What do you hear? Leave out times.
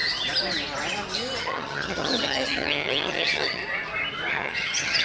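A dense chorus of caged songbirds, white-rumped shamas among them, singing loudly and over one another without a break: many overlapping trills, whistles and harsh calls at a songbird contest.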